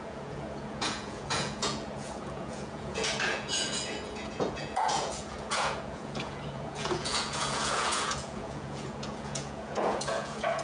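Scattered light metal clinks and knocks of hardware being handled during installation of a kitchen fire suppression system, a few of them sharp, over a steady low hum.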